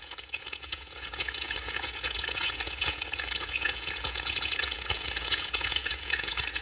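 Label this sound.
ants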